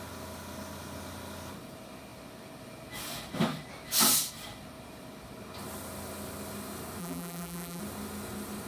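Brother 5-axis CNC machining centre running with spindle and coolant, going quieter about one and a half seconds in as the spindle pulls up for a tool change. Two short bursts of hiss follow, the second the loudest. The machine's steady hum with a low tone comes back about five and a half seconds in as the spindle and through-spindle coolant start again.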